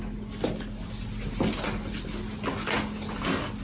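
Steady low room hum with about five soft, short knocks and shuffles spread through, the kind made by people stepping and moving close to the microphone.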